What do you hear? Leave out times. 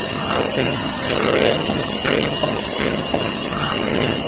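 Electric mixer beating butter and icing sugar into buttercream in a plastic bowl. The motor gives a steady high whine over a fast, uneven churning of the beaters through the mixture.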